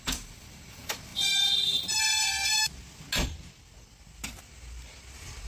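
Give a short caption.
A few sharp knocks.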